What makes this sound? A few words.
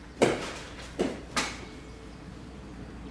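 baseball bat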